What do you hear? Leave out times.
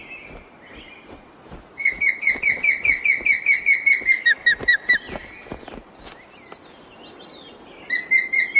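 Female osprey giving impatient food-begging calls: a few softer calls.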